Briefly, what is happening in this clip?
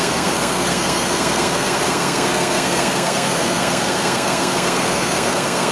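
Loud, steady drone of running machinery in a ship's engine room, with a few constant hums under a wide hiss.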